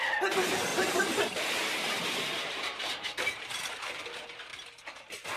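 Hissing clatter with scattered clinks and rattles that dies away steadily over several seconds, the tail of a crash right after a shouted warning.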